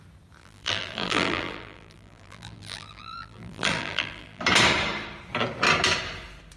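Handling noise from a black rubber boot being worked with a wooden-handled hand tool: about eight sharp knocks and scrapes in irregular clusters, each dying away quickly. A brief squeak comes about two and a half seconds in.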